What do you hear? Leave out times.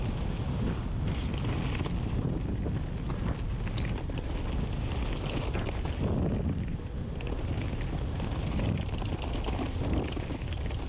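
Mountain bike riding down a dry dirt trail at speed: wind buffets the microphone over a steady rumble of the tyres.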